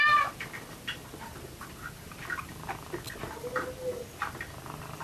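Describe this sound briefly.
Domestic cats meowing to ask for their wet food.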